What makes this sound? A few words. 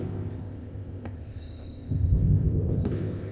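badminton racket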